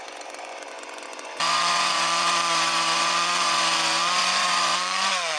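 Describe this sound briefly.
Electric chainsaw cutting through a branch.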